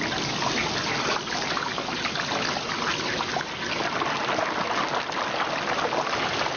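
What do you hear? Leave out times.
Chunks of grouper deep-frying in a commercial fryer, the hot oil bubbling and crackling steadily. Later the sizzle changes as sliced aromatics fry in a wok.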